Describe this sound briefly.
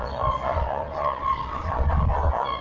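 A dog barking and yapping repeatedly, with a few low thumps.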